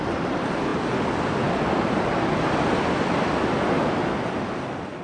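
Ocean surf breaking and washing up on the beach, a steady rush of noise that swells through the middle and fades away near the end.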